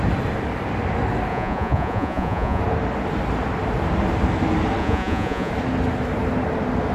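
Steady rumble of passing vehicle traffic, with faint drawn-out tones that slowly sink in pitch.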